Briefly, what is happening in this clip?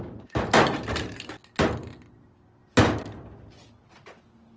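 Aerosol spray paint cans set down one after another on a table.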